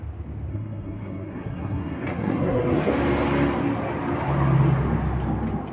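A motor vehicle's engine rising and then fading as it passes, with a couple of light clicks from metal parts being handled about two seconds in.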